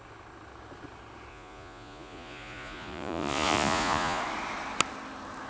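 A car passing on the road, its noise swelling to a peak about three and a half seconds in and fading away. A sharp click follows, then a few small knocks as the camera is handled.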